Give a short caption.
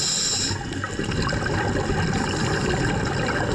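Scuba diver breathing through a regulator underwater.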